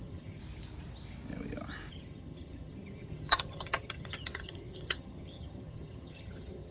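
Light metallic clicks and taps, about half a dozen within a second and a half near the middle, as an MSR Pocket Rocket 2 stove is handled and fitted onto its iso-butane fuel canister. A faint steady hum lies underneath.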